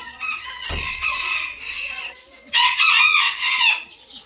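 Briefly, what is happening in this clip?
Chickens clucking softly.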